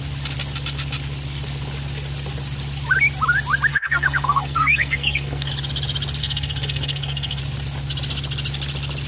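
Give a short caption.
Juvenile white-rumped shama calling.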